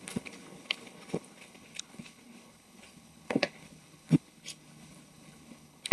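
Small handling clicks and scrapes of a screwdriver working a screw on a spray gun's plastic air cap as the air knife is taken off. There is a sharp knock a little past halfway and a quick run of louder clicks near the end.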